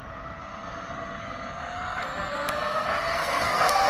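Stock Traxxas XRT RC monster truck on a speed run, its brushless electric motor and hardened 23/46 speed gears whining as it accelerates. The whine rises slowly in pitch and grows steadily louder as the truck closes in.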